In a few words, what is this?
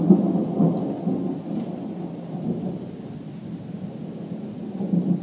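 thunder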